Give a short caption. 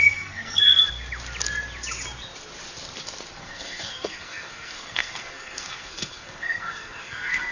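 Mixed birdsong of New Zealand forest birds: many short chirps and whistles from several birds.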